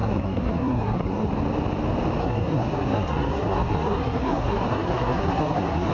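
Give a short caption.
Wind rushing over the microphone at track speed.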